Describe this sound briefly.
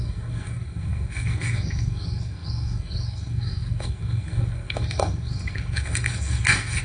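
Kitchen knife slicing through a soft, moist cucumber cake on a banana leaf, faint and scraping.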